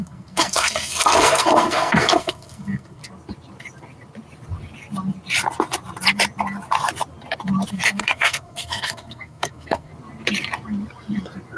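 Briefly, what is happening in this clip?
Hands handling and opening small trading-card boxes: scattered taps and knocks of cardboard and plastic packaging, with a few longer stretches of rustling and scraping.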